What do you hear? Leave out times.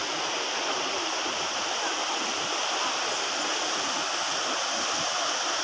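Fast, shallow river rushing over rocks: a steady roar of running water.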